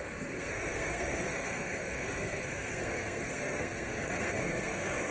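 Winda 'Silent Mode' low-noise firework fountain burning with a soft, steady hiss of spraying sparks, swelling slightly in the second half.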